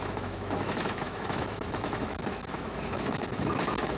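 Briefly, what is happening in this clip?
A Scania K310UD double-decker bus heard from inside its cabin while it drives: a steady engine and drivetrain drone with a constant tone.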